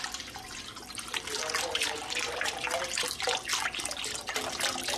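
Water poured in a steady stream into liquid in a metal wok, splashing and gurgling; the pour stops shortly before the end.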